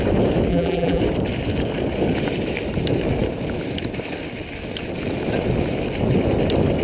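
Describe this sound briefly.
Mountain bike rolling downhill on a loose gravel trail: tyres crunching over small stones and the bike rattling, with scattered small clicks and ticks.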